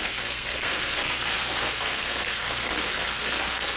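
A steady crackling hiss over a low hum on an old black-and-white film soundtrack. It starts and stops abruptly with the film clip.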